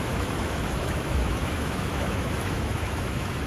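Steady rushing noise with an unsteady low rumble underneath, no distinct strokes or tones.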